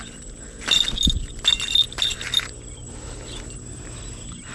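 Brown goshawk mantling and shifting over its fresh kill: short bouts of feather and leaf rustling with small metallic jingles, clustered about a second to two and a half seconds in. A faint steady high insect whine runs underneath.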